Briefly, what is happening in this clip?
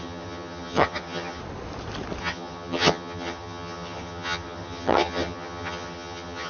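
Split firewood logs dropped one by one onto a woodpile, each landing with a sharp wooden knock.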